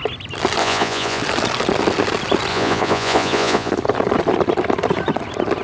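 Dry duckling feed poured into a plastic basin, a loud rattling hiss of grains from about half a second in to about three and a half seconds in. After that, ducklings peck at the feed on the plastic floor: rapid, irregular taps, with a few duckling peeps near the end.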